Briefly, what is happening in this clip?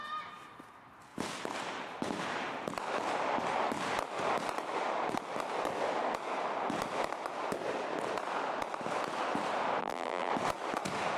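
Fireworks going off in a dense barrage.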